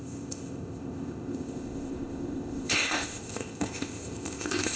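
Spice shakers being handled over the cutting board: quiet at first, then about three seconds in a string of sharp clicks and taps from the containers.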